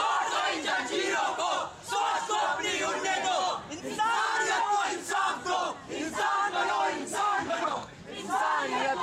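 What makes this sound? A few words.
chanting group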